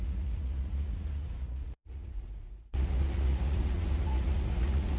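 Steady drone inside a Scania S500 truck's cab on the move: engine and road noise with a deep low rumble. It drops out briefly about two seconds in, then comes back louder with more hiss.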